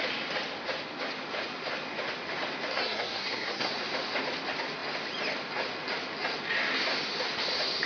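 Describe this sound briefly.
Automatic plastic cup packaging machine running.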